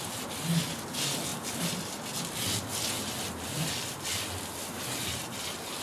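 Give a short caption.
Sheet of foil insulation rustling and rubbing as it is handled and pressed by hand against the inside of a van's metal roof.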